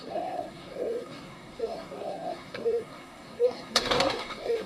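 A banera dove cooing: a run of short, low coo notes at about two a second. A brief rustling burst comes about four seconds in.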